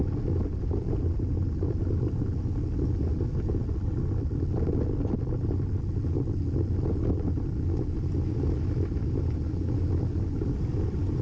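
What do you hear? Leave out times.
Steady low rumble of a bicycle ride down a dirt track, picked up by a camera riding along: mostly wind buffeting the microphone, mixed with rough-surface rolling noise.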